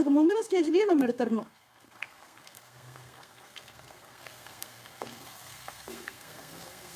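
Boiled, drained elephant yam cubes deep-frying in hot oil in a kadai: a steady sizzle with a few faint crackles and clicks. They are being fried only lightly, not to the crisp, fully roasted stage.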